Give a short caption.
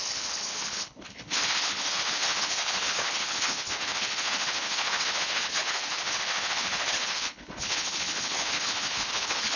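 Sped-up scrubbing of a wet carpet with a long-handled brush: a scratchy hiss broken by a few short pauses.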